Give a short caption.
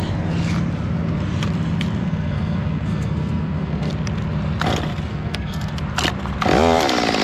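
Two-stroke chainsaw idling.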